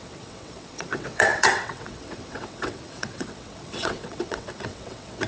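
Snap-ring pliers working a steel snap ring onto an LS rocker arm's trunnion: a run of light metal clicks and ticks, with two sharp clicks close together a little before one and a half seconds in.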